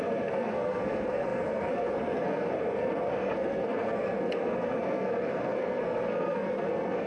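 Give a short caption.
Steady, loud rushing noise of wind and road while riding along a highway shoulder.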